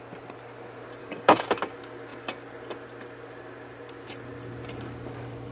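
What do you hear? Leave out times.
A steady low hum runs throughout.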